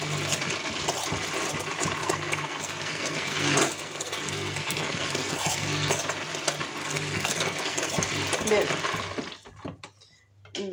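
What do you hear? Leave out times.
Electric stick (immersion) blender running steadily in a plastic bucket of raw soap batter made from lard, sunflower oil and lye, mixing in the freshly added dishwashing liquid.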